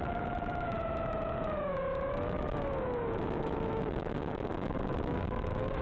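An FPV aircraft's motor and propeller run with a steady whine that sinks in pitch about two seconds in and stays lower, under a heavy rush of wind noise on the onboard microphone.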